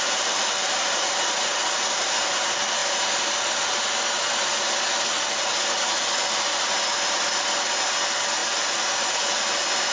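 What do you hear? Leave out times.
Vacuum cleaner running steadily with a brush nozzle drawn through a dog's coat to suck up loose fur. A steady whine sits over rushing air.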